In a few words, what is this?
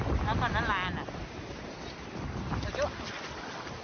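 wind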